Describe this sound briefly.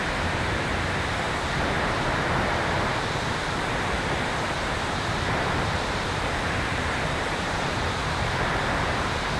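Steady rushing airflow over a camera mounted on the tail of an electric airplane in flight: an even, unbroken wind noise with no engine tone.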